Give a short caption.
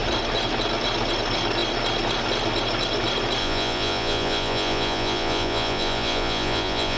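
Atlas metal lathe running steadily under power with a steady high whine.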